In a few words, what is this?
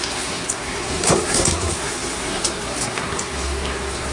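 plastic fitting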